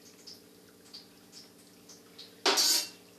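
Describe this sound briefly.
Steel kitchen utensils clinking and knocking.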